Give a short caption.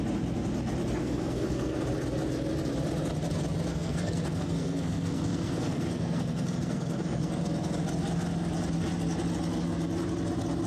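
NASCAR stock car's V8 engine running loud and steady at idle.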